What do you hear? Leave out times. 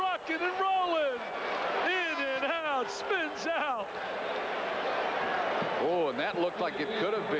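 Basketball arena sound on a worn VHS recording of a TV broadcast: crowd noise and voices, with the ball bouncing and sneakers squeaking on the hardwood court.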